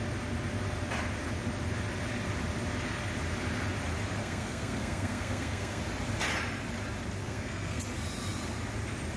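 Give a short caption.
Automatic powder coating line running: a steady, loud low machinery rumble from the spray booth and overhead conveyor.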